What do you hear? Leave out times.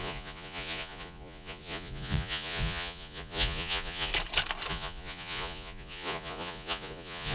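Football trading card pack wrappers crinkling and being torn open by hand, with a steady stream of irregular crackles.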